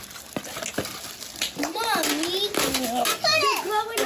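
Children's voices, high-pitched talking and exclaiming, loudest over the last two seconds. In the first second and a half, a few sharp clicks and crinkles of plastic packaging as a string-light cord is pulled from its bag.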